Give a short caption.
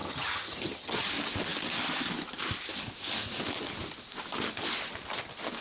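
Hands sweeping and spreading a layer of dry rice husk bedding across a floor.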